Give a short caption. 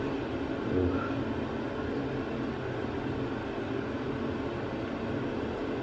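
A steady mechanical whir, even in level throughout.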